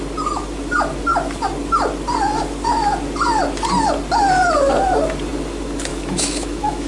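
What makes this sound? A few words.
puppy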